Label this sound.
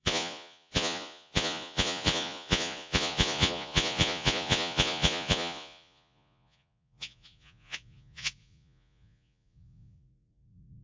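pistol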